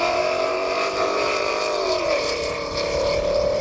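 S550 Ford Mustang's engine accelerating past, revs climbing, then dropping with an upshift about one and a half seconds in before it pulls on again.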